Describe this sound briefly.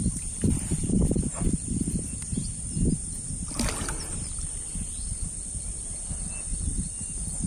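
Water splashing and sloshing around a peacock bass held in a lip grip at the side of a kayak and eased back into the water for release, in irregular low splashes.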